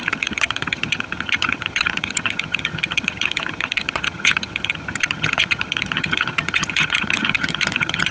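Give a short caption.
Rain falling, its drops striking a hard surface close by in a dense, irregular run of sharp ticks.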